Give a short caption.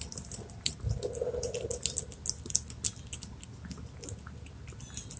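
Calico cat chewing wet cat food: faint, irregular little clicks and smacks of its mouth working the food.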